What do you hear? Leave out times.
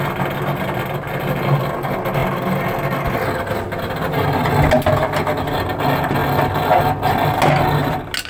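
Washing machine drain pump running with a steady mechanical hum, a noise bad enough that the pump needs replacing.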